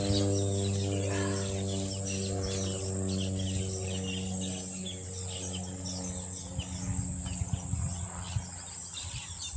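Outdoor ambience of birds chirping and insects buzzing steadily, over a low steady drone that fades away over the first half. A few short soft knocks come in the second half.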